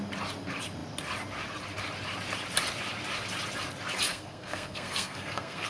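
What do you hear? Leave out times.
A hand squeezing and stirring a runny batter of eggs, yogurt, oil and semolina in a plastic bowl, giving irregular wet squelches and smacks.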